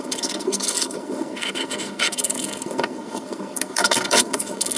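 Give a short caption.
Felt-tip marker tip scratching across paper in repeated short colouring strokes, faint, with a few sharp clicks as markers are handled.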